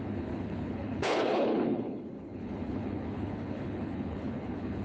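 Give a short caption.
Three gunshots at an indoor shooting range, each echoing briefly off the walls.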